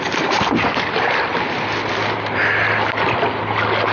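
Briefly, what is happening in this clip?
Rustling handling noise from a handheld phone in a small boat.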